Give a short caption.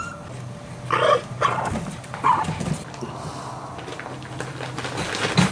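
Dogs whining and yipping.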